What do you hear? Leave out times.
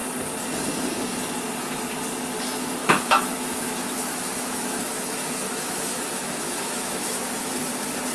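EveryCook automated cooker's pressure pot heating up as pressure builds, its pressure-indicator valve rising: a steady hiss with a faint low hum beneath.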